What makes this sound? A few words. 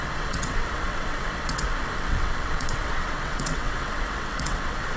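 computer mouse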